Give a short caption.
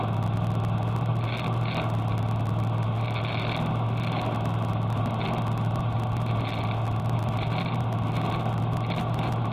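Cessna 310's twin piston engines and propellers droning steadily in cruise, heard inside the cabin, with a higher hiss that flutters in quick pulses over the low drone.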